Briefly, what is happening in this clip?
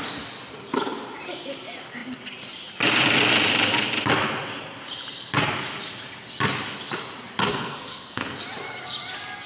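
A basketball bouncing repeatedly on a concrete court.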